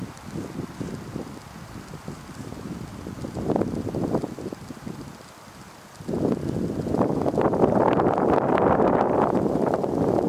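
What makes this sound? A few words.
wind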